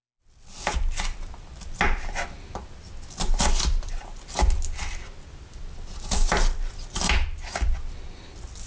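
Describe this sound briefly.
Kitchen knife dicing a yellow onion on a wooden board: a run of irregular chopping strikes, each a sharp knock of the blade through the onion onto the wood.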